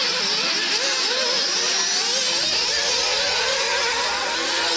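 Several nitro-engined RC racing buggies buzzing at high revs, their pitches rising and falling as they accelerate and lift off around the track.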